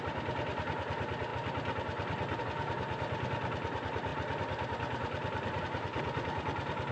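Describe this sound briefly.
Small fishing boat's engine running steadily, pushing the boat along at trolling speed.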